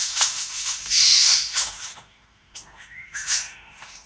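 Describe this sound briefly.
Dry leaf litter rustling and crackling as macaques walk and shuffle through it, in uneven spells.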